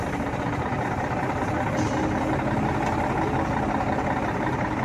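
Heavy vehicle's engine running steadily at a low, even speed.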